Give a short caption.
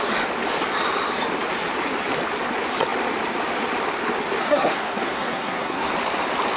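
Shallow stream running over rocks, a steady rushing noise, with a few short sharp knocks scattered through it.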